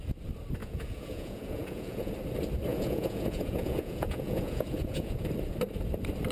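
Wind buffeting the microphone on a sailboat: loud, rough low noise that swells and eases, with a few faint clicks.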